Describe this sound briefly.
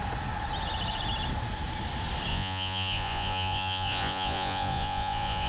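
Onboard sound of a go-kart lapping an indoor track.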